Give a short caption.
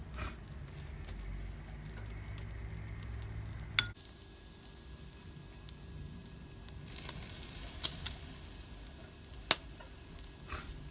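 Sauce-basted pork belly skewers sizzling faintly on an electric grill.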